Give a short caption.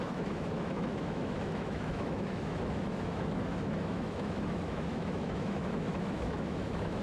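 Tractor engine running steadily beside a chain elevator carrying ear corn, the ears rattling and tumbling along it in a dense, continuous clatter.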